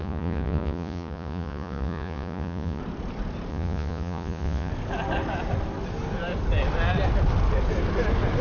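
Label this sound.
wind noise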